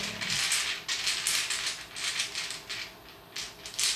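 Tarot cards being shuffled by hand: a quick run of papery slaps and rustles that thins out and fades near the end.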